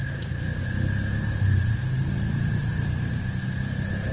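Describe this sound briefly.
Spring peeper frogs calling, faint.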